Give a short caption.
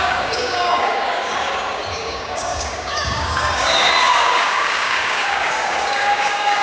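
Indoor volleyball rally in a gymnasium: the ball being struck and hitting the floor, among players calling out and spectators talking, all echoing in the large hall.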